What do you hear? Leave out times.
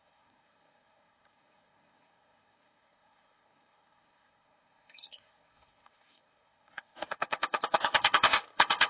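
Rubber mallet tapping walnut bow-tie keys home into glued recesses in a wooden slab.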